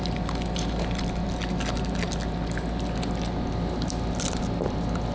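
Pomsky puppy chewing a piece of Brussels sprout: faint scattered crunches and small clicks, a few sharper ones between about three and a half and four and a half seconds in, over a low steady room hum.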